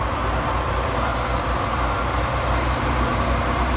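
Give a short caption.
A train moving past a station platform.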